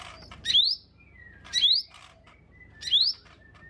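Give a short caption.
Lesser green leafbird (cucak ijo mini) singing.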